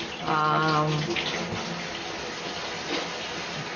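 Water running steadily, with a brief held voice sound about half a second in.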